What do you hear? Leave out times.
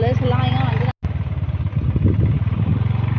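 Motorbike being ridden along, its engine and wind on the microphone making a steady low rumble.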